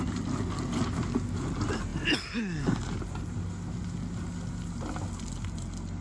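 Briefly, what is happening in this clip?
Case 770 backhoe loader's diesel engine running steadily as its backhoe bucket digs into stony earth and tips it into a tractor trolley, with scattered clatters and knocks of rocks and soil.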